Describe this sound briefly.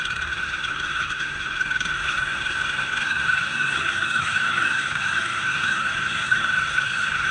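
Harbor Freight Predator 212 single-cylinder engine, fitted with a Series 30 torque converter, running.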